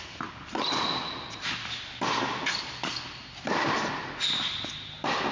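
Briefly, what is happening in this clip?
Tennis rally on an indoor hard court.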